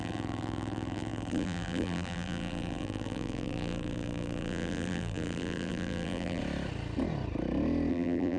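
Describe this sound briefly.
Dirt bike engine heard close up from the rider's helmet camera, running and revving up and down as the bike is ridden over rough grassy ground.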